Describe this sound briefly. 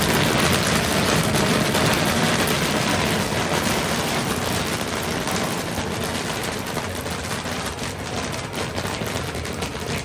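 Kettle corn popping in a large cast-iron kettle as it is stirred with a wooden paddle.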